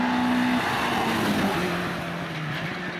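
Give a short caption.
Rally cars passing one at a time at full throttle, three separate passes. Each engine revs high, with its pitch dropping and climbing again through gear changes as the car approaches and goes by. One of them is an old Lada saloon.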